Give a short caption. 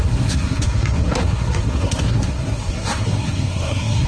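Small motor scooter's engine running steadily at low speed as it approaches, with a few faint clicks over it.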